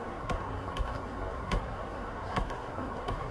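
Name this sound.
computer keyboard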